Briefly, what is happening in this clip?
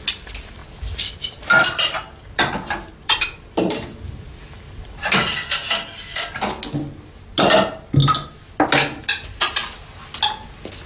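Pots, pans and cooking utensils clattering at a kitchen stove.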